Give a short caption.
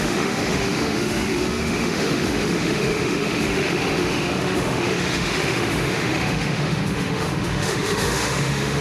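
Heavy diesel machinery running close by: a loud, steady engine rumble.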